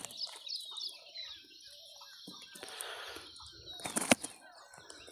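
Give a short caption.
A freshly caught fish flapping and slapping while being handled.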